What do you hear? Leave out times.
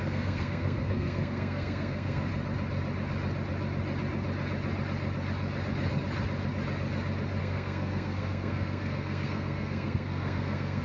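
Boat engine running steadily under way, a constant low drone that holds the same pitch throughout.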